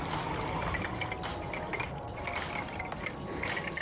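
Paddle wheels of a homemade RC paddle boat churning and splashing through shallow creek water, in an uneven, continuous wash with irregular splashes.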